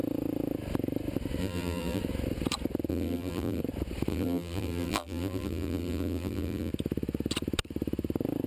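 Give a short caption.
Husqvarna TE511 dirt bike's single-cylinder four-stroke engine running under load on a trail ride, its pitch rising and falling with the throttle. Occasional sharp knocks are heard through it.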